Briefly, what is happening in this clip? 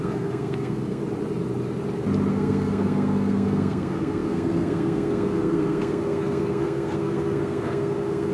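Engines running steadily: a low, droning hum with steady low tones.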